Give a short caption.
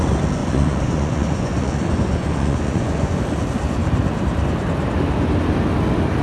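Steady engine drone with wind and road noise from a vehicle on the move.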